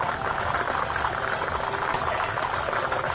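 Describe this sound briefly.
Lottery draw machine mixing its plastic balls in a clear globe: a dense, steady rattle of balls clattering against each other and the walls as they are mixed before the next ball is drawn.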